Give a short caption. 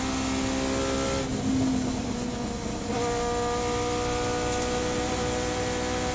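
Subaru BRZ race car's two-litre flat-four boxer engine with individual throttle bodies and a 4-1 exhaust, heard from inside the cockpit running hard under throttle.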